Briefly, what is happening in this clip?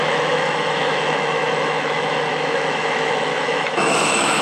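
NSW 81 class diesel-electric locomotive 8175, leading a consist of 48 class locomotives, running through the yard toward and under the footbridge with a loud, steady engine drone.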